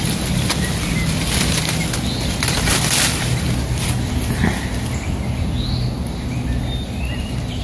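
Smilax vine leaves and stems rustling as a hand grips and pulls at them, with a sharper rustle about three seconds in and a few faint bird chirps. The sound drops out suddenly near the end.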